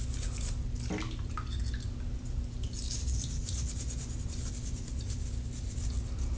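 Thick valve brush scrubbing through the holes of a wet trumpet piston in soapy water, a run of quick scratchy strokes about two and a half seconds in and again near the end, to clear the oil film off the piston. A steady low hum sits underneath.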